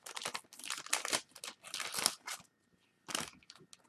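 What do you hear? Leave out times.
Trading cards being handled and laid out on a table.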